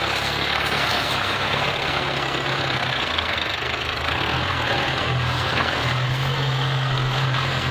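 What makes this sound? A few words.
tractor engine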